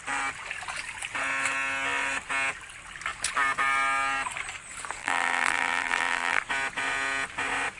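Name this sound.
electrofishing shocker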